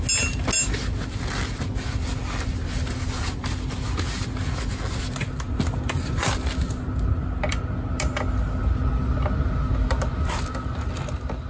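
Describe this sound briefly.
Small metallic clinks and taps of hand tools and the gear case drain bolt being handled.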